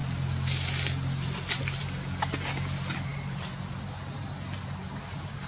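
A steady, high-pitched chorus of insects droning without a break. Underneath it a low, steady hum fades out about halfway through, and there are a few faint clicks near the start.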